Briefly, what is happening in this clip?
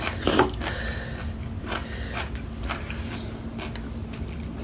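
Close-up chewing of a raw jalapeño pepper.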